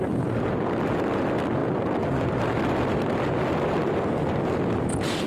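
Motorcycle running steadily at road speed, its engine drone mixed with wind rushing over the microphone, with a brief hiss near the end.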